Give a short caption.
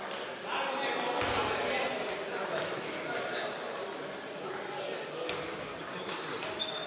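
Table tennis balls clicking off paddles and tables in a rapid, irregular patter from several matches played at once in a sports hall, with people talking in the background.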